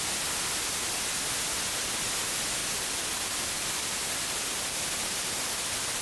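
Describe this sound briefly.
Loud, steady static hiss that fills the sound track and is strongest in the treble, with no speech coming through: a recording fault drowning out the talk.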